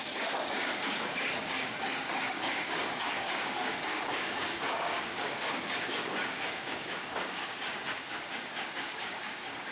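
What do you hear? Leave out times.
A steam train passing.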